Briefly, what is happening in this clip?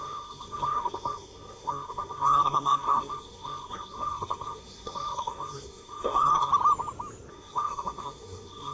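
Zebra doves singing.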